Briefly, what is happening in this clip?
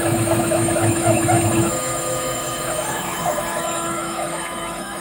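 CNC milling machine spindle running while an end mill cuts an aluminium mold block, a steady whine over rough cutting noise.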